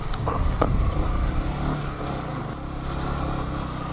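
Yamaha motorcycle engine running as the bike rides over a rough dirt and stone track, with a few short knocks in the first second and a steady engine note after that.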